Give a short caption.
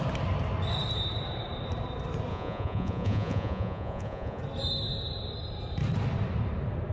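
Volleyball game in a gym hall: ball strikes and thuds echoing over a bed of players' and spectators' voices.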